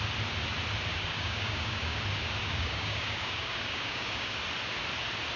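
Steady room noise: an even hiss, with a low hum that fades out about halfway through.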